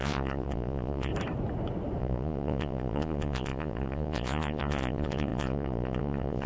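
Wind buffeting the microphone in a steady low rumble, with raindrops striking the phone in scattered sharp ticks. A rushing hiss comes in near the end.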